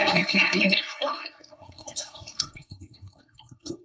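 American Standard toilet flushing with its water supply shut off: water rushing out of the tank and through the bowl, dying away about one and a half seconds in and leaving only scattered faint drips and trickles, with no refill.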